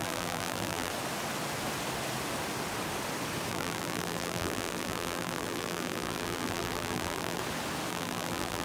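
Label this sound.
creek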